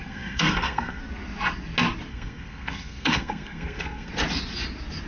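A few sharp knocks and clicks, spaced about a second apart, over a faint low background.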